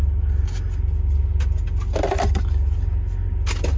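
A metal trading-card tin being opened by hand, its lid worked off with a few light clicks and a louder scrape about two seconds in. Underneath is a steady low rumble from the car.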